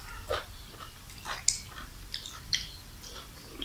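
A man chewing a mouthful of catfish eaten by hand: faint, irregular wet mouth smacks and clicks, a couple each second.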